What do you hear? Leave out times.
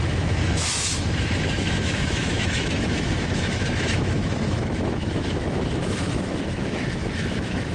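Freight train rolling past close by: a steady rumble of rail cars on the track.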